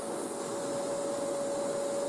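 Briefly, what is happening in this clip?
Vacuum cleaner running steadily, a rush of air with a steady whine. Its hose is pressed to a wooden model steam engine, which its suction drives in reverse.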